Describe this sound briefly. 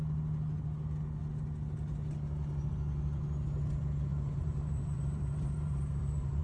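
Truck engine running steadily while driving on a gravel road, heard from inside the cab.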